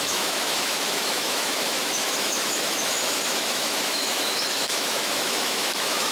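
Steady outdoor ambience: an even, soft hiss with a few faint high chirps.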